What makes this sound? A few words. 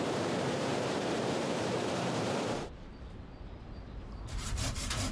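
wind, footsteps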